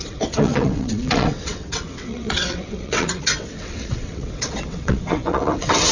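Dishes and cutlery clinking and knocking in scattered, irregular strikes, as at a meal, with a brief noisy rush near the end.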